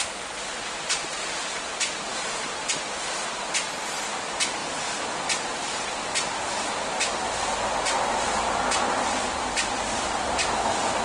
Póvoa de Varzim, Portugal - Corn watering Balazar
Watering of corn at night, some cars, Zoom H6